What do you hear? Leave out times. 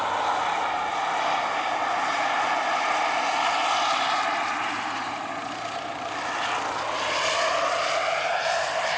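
Model gas turbine (Jakadofsky Pro 6000) whining in a 1:6 scale Bell AH-1W Super Cobra RC helicopter in flight, with the low beat of its main rotor underneath.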